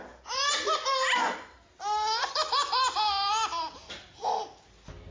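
A baby laughing hard in two long bouts of high-pitched, choppy belly laughter, with a short breathy laugh near the end.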